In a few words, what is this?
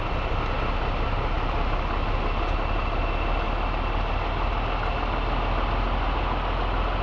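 train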